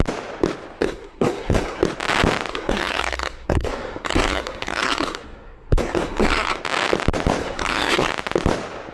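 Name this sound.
firework cake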